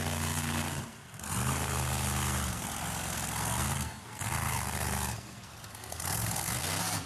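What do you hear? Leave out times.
Higher Education school-bus monster truck's engine revving hard, its pitch rising and falling as the throttle is worked.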